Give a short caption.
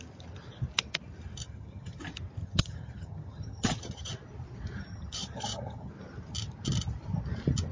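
A bicycle in motion rattling and clicking: irregular sharp metallic ticks and short jingles as it rolls over the pavement.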